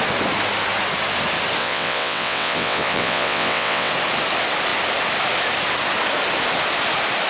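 Icy meltwater stream rushing and splashing over boulders as it pours out from under a snow cave, a steady, loud rush of water.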